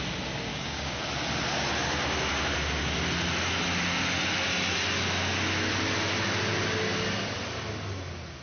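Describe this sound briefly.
Heavy sugarcane-laden diesel trucks passing close by, engine and tyre noise.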